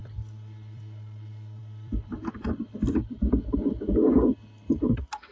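A mini LED projector giving a steady low electrical hum. From about two seconds in, a run of knocks, clicks and rustles come as a USB flash drive is plugged into it. Near the end the hum and the handling noise cut off suddenly.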